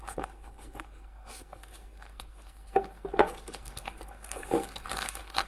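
Close-up eating sounds of someone chewing chicken giblets and rice: many small mouth clicks and smacks. Near the end, plastic food packets crinkle as they are handled.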